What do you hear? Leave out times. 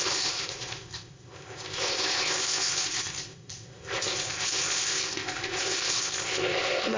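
Dry macaroni being poured from a plastic tub into a Thermomix TM6 bowl of tomato and water, in three slow pours with short breaks between them.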